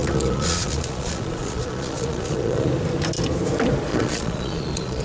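A few small, sharp metal clicks and taps as a screwdriver and a Singer 306 rotary hook assembly are handled, the loudest about four seconds in, over a steady low background hum.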